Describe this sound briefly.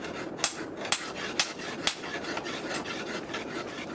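Steady rasping and rubbing.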